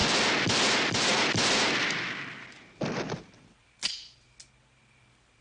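Rapid handgun fire: a string of shots about two a second, the reports running together and echoing, then fading out. A shorter crash follows about three seconds in, and a sharp click about a second after that.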